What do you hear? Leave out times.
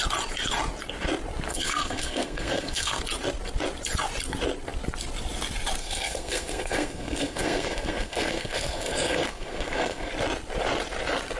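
Close-miked crunching and chewing of big mouthfuls of shaved ice: a dense, unbroken run of crisp crackles, with a spoon scraping through the ice in the bowl.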